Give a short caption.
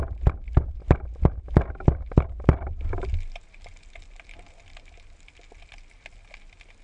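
Underwater ambience picked up by a camera on a speargun: a steady hiss with faint crackling and a low rumble.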